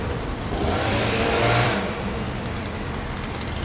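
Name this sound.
leaf blower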